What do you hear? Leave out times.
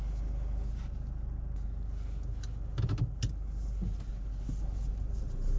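Door of a Nissan Navara pickup opened, with clicks and a short beep.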